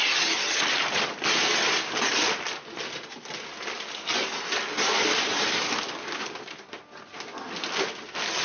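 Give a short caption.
Christmas wrapping paper being ripped and pulled off a large wrapped flat-screen television, in several loud tearing, crackling rustles with quieter handling between.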